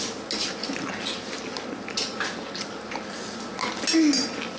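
Scattered light clinks and taps of spoons and dishes at a meal, with a brief voice sound about four seconds in.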